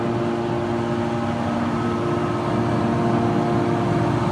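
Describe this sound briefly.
Hydraulic power unit of a 500-ton scrap metal baler running.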